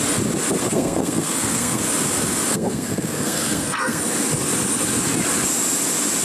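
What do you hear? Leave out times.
Steady jet aircraft turbine noise: a loud rush with a high-pitched whine over it.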